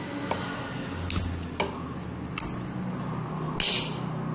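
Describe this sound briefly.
Green mussel shells clicking and clacking against each other and on a ceramic plate as the meat is pried out by hand. There are five sharp clacks.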